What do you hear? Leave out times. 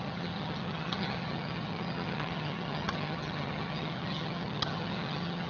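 Tennis balls struck by rackets in a rally on a hard court.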